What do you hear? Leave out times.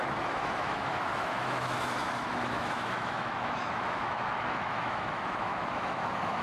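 Steady motorway traffic noise of lorries and cars driving past below: continuous tyre noise on the road surface with the lower running sound of truck engines underneath.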